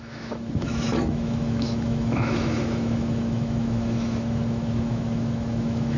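A steady low hum with a rumble beneath it, and a single light knock about a second in as the bowling ball is turned in the cradle of the balance scale.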